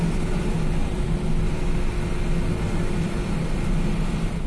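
Steady engine drone and road noise of a moving medium-size bus, heard from inside the cabin.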